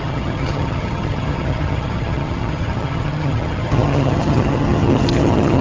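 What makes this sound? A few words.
vehicle engine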